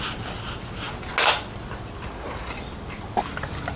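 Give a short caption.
A Rottweiler chewing and gnawing a raw meaty bone.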